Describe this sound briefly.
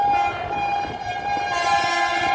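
Electric train's horn sounding several long, nearly unbroken blasts.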